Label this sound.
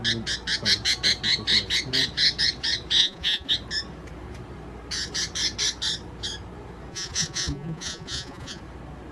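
budgerigar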